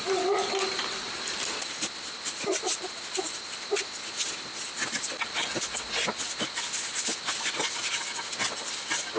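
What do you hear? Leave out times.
Hammer driving a chisel through the burnt copper windings of an electric motor's stator.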